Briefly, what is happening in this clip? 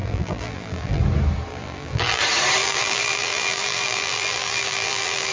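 A few knocks.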